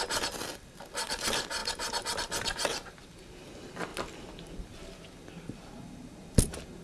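A bushcraft knife scraping in quick repeated strokes for about three seconds, then a single sharp knock near the end.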